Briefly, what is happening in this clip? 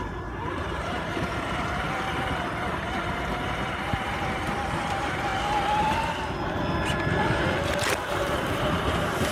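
Traxxas TRX-4 RC crawler's electric motor and gears whining as it drives, the pitch wandering and slowly rising with throttle.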